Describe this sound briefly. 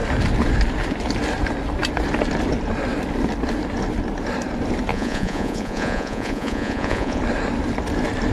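Enduro mountain bike riding down a rough trail: wind rushing over the microphone as a steady low rumble, with the tyres and bike clattering over the ground in many sharp knocks.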